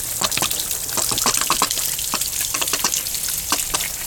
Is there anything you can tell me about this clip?
Sound effects > Objects / House appliances
Outdoor Hose squirting